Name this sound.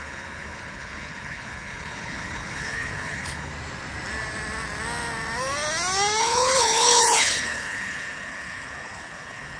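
nitro RC engine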